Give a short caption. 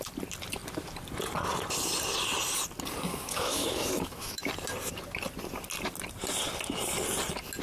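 Close-up eating sounds of several people: chewing and biting boiled organ meats, slurping from small bowls, and spoons clicking against bowls, in irregular bursts.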